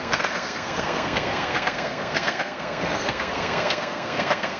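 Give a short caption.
Autorack freight cars rolling past close by, their wheels clattering over a railroad diamond crossing in a steady run of clicks and bangs, with brief high-pitched wheel squeals now and then.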